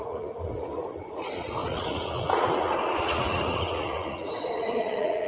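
Badminton rally: racket strings striking the shuttlecock about three times, sharp hits ringing in a large echoing hall over a steady background din.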